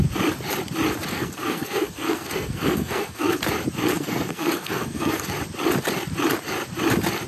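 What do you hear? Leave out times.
Bow drill at work.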